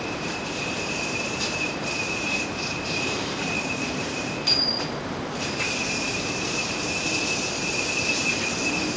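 Steady high-pitched insect trill, cricket-like, over a constant hiss. About four and a half seconds in there is a short higher beep, and then the trill drops out for under a second before it resumes.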